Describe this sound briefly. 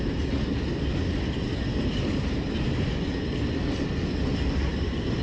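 A freight train of phosphate hopper wagons rolling past close by: a steady, loud rumble of steel wheels on the rails.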